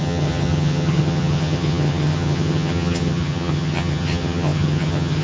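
A steady, low motor hum with a few faint clicks.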